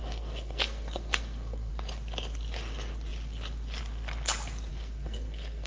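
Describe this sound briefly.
Close-miked eating: irregular crunchy bites and chewing with many small sharp clicks, over a steady low hum.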